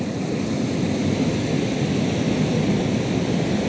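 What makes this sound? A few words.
surf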